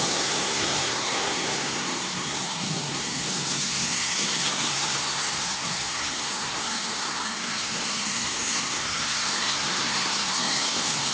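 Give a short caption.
Battery-powered plastic toy trains running on plastic track: a steady whirring of their small electric motors and wheels.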